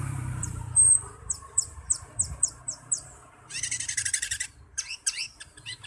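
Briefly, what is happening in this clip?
Asian glossy starling (cucak keling) singing loud and shrill: a varied run of high whistles, chirps and rapid trills.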